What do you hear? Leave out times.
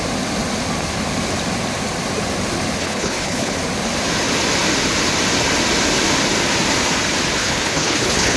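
Muddy floodwater from a hill-torrent flash flood rushing and churning fast, as a steady rushing noise.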